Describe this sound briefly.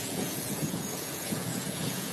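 Passenger train running along the track, heard from an open coach doorway: a steady rumble of wheels on rail.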